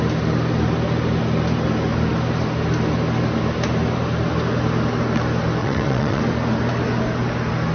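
A steady mechanical hum, like a fan or air-handling unit running, with a few light clicks, the clearest about three and a half seconds in.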